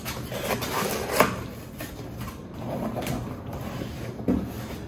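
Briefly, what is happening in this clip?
Cardboard product boxes and packaging being handled on a table: rustling and scraping, with a few sharp knocks.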